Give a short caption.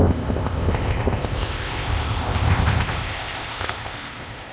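Small waves washing up on a sandy shore, with wind buffeting the microphone.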